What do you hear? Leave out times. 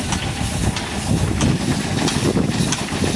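Narrow-gauge Baldwin 4-6-0 tank steam locomotive No. 778 working a train of coaches past.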